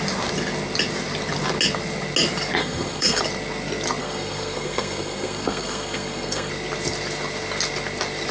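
Metal forks and a spoon clinking and scraping against plates and bowls while eating. Several sharp clinks come between about a half and three seconds in, then only light taps.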